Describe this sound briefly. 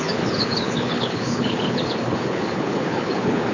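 Insects buzzing steadily.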